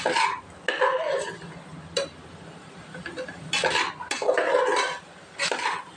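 Metal spatula scraping and clinking against the sides and bottom of an aluminium pressure cooker as chopped vegetables are stirred and sautéed in oil, in irregular strokes of about a second with short pauses between them.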